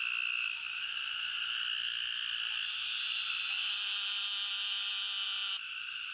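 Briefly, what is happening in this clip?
Eastern narrow-mouthed toad calling.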